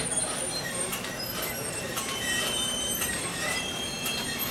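Small film tube-making machine running, pulling printed film off a reel through its rollers: a steady mechanical rattle with many short high squeaks and frequent sharp clicks.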